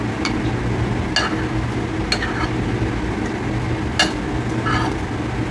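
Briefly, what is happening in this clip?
Metal spoon clinking against a ceramic soup bowl while broth is scooped: a handful of light clinks.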